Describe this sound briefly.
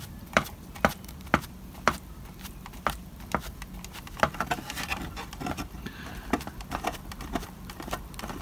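Paint-loaded sponge dabbed repeatedly against a Mylar stencil on a model building's embossed brick wall.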